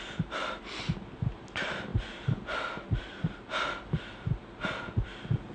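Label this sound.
heartbeat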